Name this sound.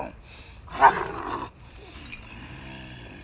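man groaning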